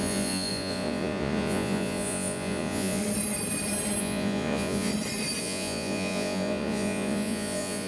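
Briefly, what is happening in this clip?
Loaded autorack freight cars rolling past: a steady rumble and clatter of steel wheels on the rails, with high-pitched wheel squeals that come and go.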